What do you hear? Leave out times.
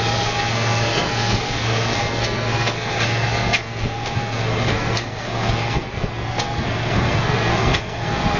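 Engine of an Oxbo seed corn harvester running steadily, a low hum with a steady higher whine over it, while its hopper of picked seed corn ears is raised to dump.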